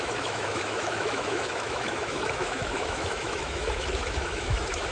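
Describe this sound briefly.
Shallow river water flowing steadily over a low weir of stacked river stones that sits just below the surface, rippling and rushing over the rocks.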